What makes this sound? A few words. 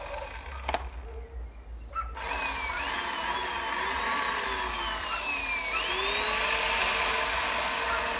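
power saw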